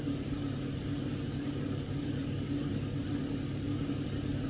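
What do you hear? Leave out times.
A steady low hum that holds the same level throughout, with its weight in the low range and no distinct events.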